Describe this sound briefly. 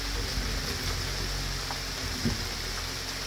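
Heavy rain pouring steadily onto pavement and puddles, with the diesel engine of a compact wheel loader running underneath.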